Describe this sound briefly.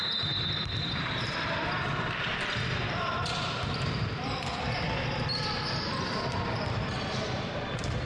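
Basketball game on a hardwood court: a ball bouncing, with short knocks and indistinct players' voices calling out, echoing in a large hall.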